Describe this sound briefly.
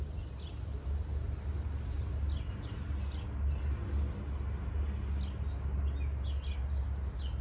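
Small birds chirping in a tree: many quick, short chirps overlapping, busiest through the first two-thirds and thinning out later. Under them runs a steady low rumble of suburban background noise.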